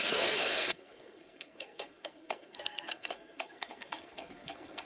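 A power saw cutting through a wooden block, loud and steady, stops abruptly about half a second in. Then a hammer taps small nails into thin wooden slats, in quick light strikes about three a second, some with a short metallic ring.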